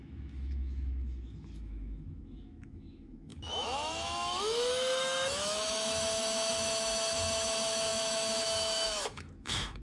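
Electric drill with a small bit, about 1 mm, drilling a hole in a small board. The motor starts about three and a half seconds in with a rising whine, runs steadily, and cuts off suddenly near nine seconds, followed by a brief burst of the motor just after.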